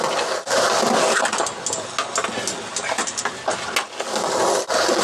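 Skateboard wheels rolling on concrete ramps, with many sharp clacks of the board and trucks striking the coping and the concrete.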